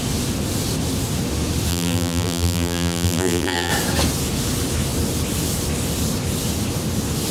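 Whiteboard eraser rubbing across a whiteboard, wiping off the marker drawing, with one short, louder burst about three and a half seconds in.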